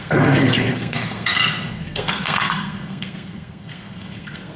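Clattering and clinking of hard, metal-sounding objects: a louder jumbled burst in the first second, then a few sharp knocks, one with a short metallic ring about one and a half seconds in.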